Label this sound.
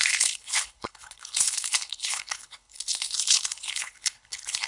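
clay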